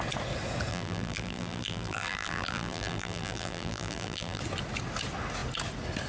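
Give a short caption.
Close-up mouth sounds of someone eating green banana dipped in chili salt.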